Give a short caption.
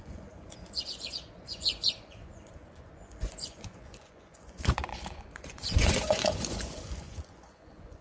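Small songbirds give short high chirps again and again. A red squirrel scrabbles and knocks about on the wooden feeder tray among the seeds.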